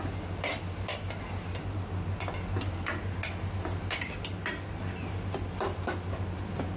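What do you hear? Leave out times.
Steel spoon scraping and clinking against a steel pot as minced chicken and sliced onions are stirred, about a dozen irregular clinks. Under it is a low steady sizzle of the keema cooking in the water it has released.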